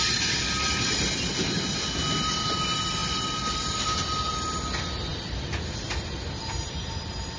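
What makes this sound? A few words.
freight train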